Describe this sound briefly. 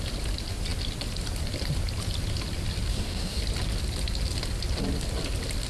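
Water splashing and trickling as a wire-mesh basket is worked at the river's surface beside a boat, with many small splashes and drips, over a steady low rumble.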